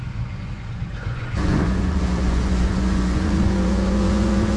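Boat's outboard motor running low, then opened up about one and a half seconds in to a louder steady drone as the boat gets under way, with a rush of wind and water.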